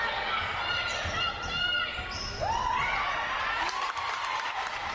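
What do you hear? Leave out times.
Girls' basketball game in a large gym: the ball bouncing on the hardwood court, shoes squeaking, and players and spectators shouting.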